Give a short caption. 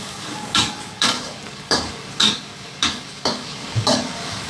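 Bamboo shoots and minced pork sizzling in a stainless-steel wok as a metal spatula stirs and scrapes through them.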